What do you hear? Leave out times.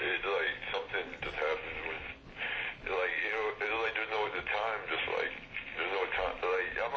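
Speech only: a voice talking steadily, with a thin, narrow sound.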